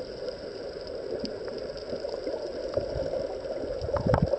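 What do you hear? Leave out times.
Ocean surf heard from underwater.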